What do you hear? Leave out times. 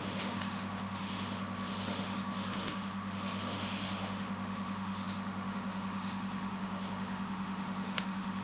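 A steady mechanical hum with a fine rapid pulse, like a small motor running.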